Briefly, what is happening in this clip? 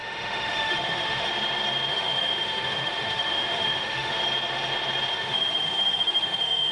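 Paulimot PM4000 metal lathe turning a workpiece, running steadily with a high, even whine over the machine noise.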